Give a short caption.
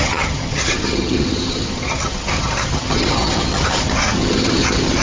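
Point of a thin-bladed intarsia carving knife scoring fine lines in a wooden board: a quiet run of short scratching, rasping cuts as the blade drags through the wood fibres.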